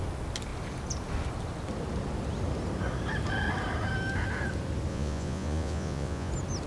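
A rooster crowing once, faintly, starting about two and a half seconds in, over quiet rural background, with a couple of short high chirps.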